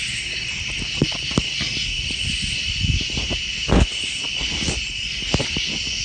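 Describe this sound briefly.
Crickets chirping steadily.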